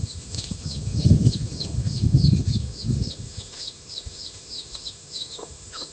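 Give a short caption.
Chickens clucking.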